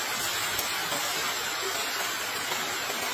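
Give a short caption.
Steady hissing rush of water, even and unbroken, with no separate splashes or knocks.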